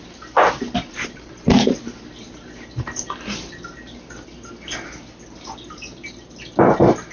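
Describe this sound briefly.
A knife slitting plastic shrink wrap on a cardboard box.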